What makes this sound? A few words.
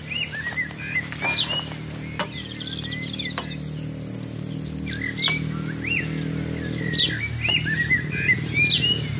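bird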